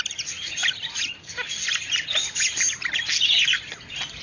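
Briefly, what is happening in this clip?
Budgerigars chattering and warbling: a continuous stream of quick, high chirps mixed with squawks, with no pauses.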